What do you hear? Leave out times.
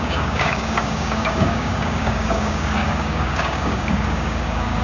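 Volvo EC210BLC excavator's diesel engine running steadily under digging load with a constant hum, over which come scattered knocks and cracks as the bucket works soil and debris.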